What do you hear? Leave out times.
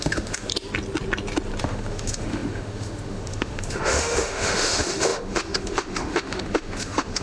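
Raw prawn with a fish-roe topping being handled and eaten: dense crackling and clicking of the prawn shell, with wet mouth and chewing sounds and a few short rustling bursts.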